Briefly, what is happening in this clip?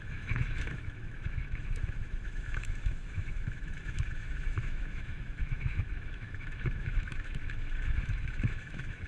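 Giant full-suspension 27.5-inch mountain bike riding fast down a dirt trail: a steady rolling rattle of tyres and frame over the ground, mixed with wind on the microphone, and a few sharp knocks as it hits bumps.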